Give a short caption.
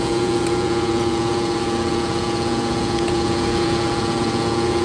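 Hydraulic iron baler's power unit running steadily: electric motors driving the hydraulic pumps with an even hum and several held tones.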